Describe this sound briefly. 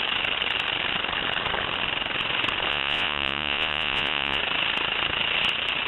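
Go-kart engine running, picked up by a helmet camera as a steady, fairly quiet, rough-textured drone.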